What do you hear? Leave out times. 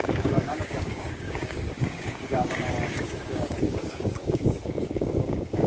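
Wind buffeting the microphone aboard a sailing ketch under way.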